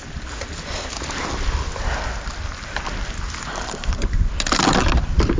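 Wind rumbling on the microphone, with rustling and handling noise as hands search through long marsh grass; a short, loud burst about four and a half seconds in.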